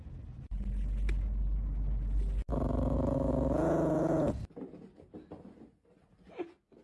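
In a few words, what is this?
dog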